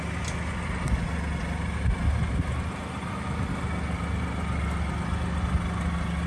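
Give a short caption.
1988 Mitsubishi Minicab supercharged kei truck engine idling steadily, with a few short knocks along the way.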